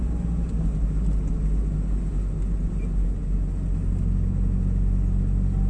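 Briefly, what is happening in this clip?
Car engine and road rumble heard from inside the cabin while driving. The engine note rises and falls with speed.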